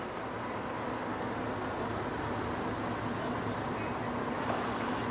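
Steady vehicle engine running, mixed with street traffic noise.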